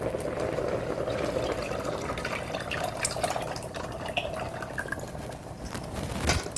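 Thinned groundnut (peanut) paste pouring from a stainless steel bowl through a mesh strainer into a steel pot: a soft liquid trickle and drip, with a few light knocks of metal on metal about two thirds of the way in.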